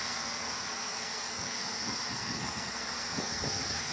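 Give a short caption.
Landa 3000 PSI pressure washer's electric pump running.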